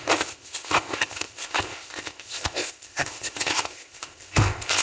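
Paper baseball cards handled by hand: light rustles, slides and taps of card stock, with a louder rustle about four and a half seconds in.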